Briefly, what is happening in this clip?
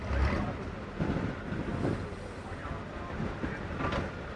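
Engine of an eight-wheeled Tatra 813 trial truck working under load as it crawls through a muddy gully, a steady heavy rumble with a few louder surges.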